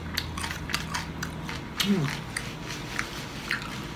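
Close-up chewing of crispy fried pork skin from lechon kawali, with irregular sharp crunches as it is bitten and chewed.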